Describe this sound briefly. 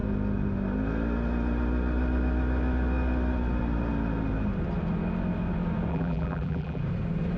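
Polaris General XP4 side-by-side's 999 cc twin-cylinder engine running steadily under way.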